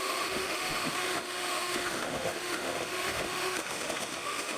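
Electric hand mixer running steadily, its beaters whisking runny pancake batter in a glass bowl.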